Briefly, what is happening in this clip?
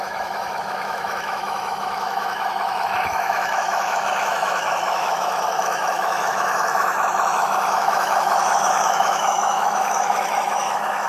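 Drivetrain of a WPL B36 Ural radio-controlled 6x6 truck running steadily as it crawls with a trailer in tow: a steady mechanical whine from its small electric motor and gearbox.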